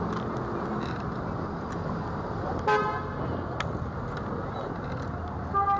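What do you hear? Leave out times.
Road traffic on a busy street.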